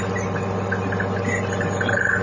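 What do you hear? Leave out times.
Refrigerant recovery machine running with a steady low hum, faint short high chirps scattered over it.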